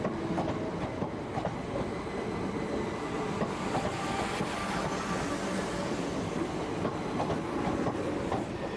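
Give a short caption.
Southern Class 377 Electrostar electric train running slowly alongside the platform, its wheels clicking steadily over the rail joints.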